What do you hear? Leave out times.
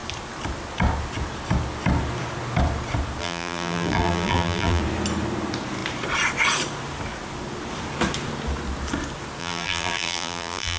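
Food-prep sounds on a kitchen board.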